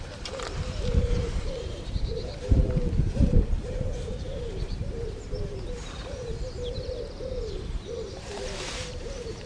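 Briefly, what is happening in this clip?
Pigeons cooing over and over in a steady run of short, low calls.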